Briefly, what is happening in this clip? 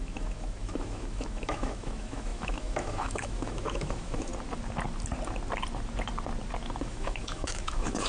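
Close-miked chewing of soy-sauce-pickled seafood: irregular mouth clicks and smacks.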